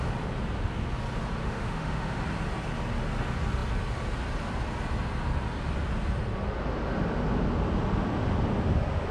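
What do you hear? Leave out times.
Road traffic.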